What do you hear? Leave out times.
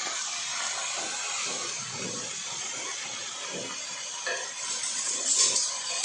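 Steady hiss of rice vermicelli and vegetables frying in a pan on the stove.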